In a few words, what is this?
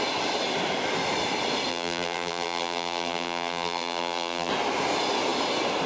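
passenger train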